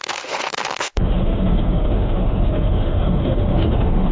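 About a second of hissy, crackling noise, then an abrupt cut to the steady low rumble of road and engine noise inside a moving car, picked up by a dashcam.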